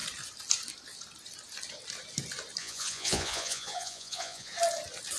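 Belgian Malinois puppies scrambling on a concrete floor: faint scattered clicks and scratches of their claws, with a couple of faint short squeaks about three and a half and four and a half seconds in.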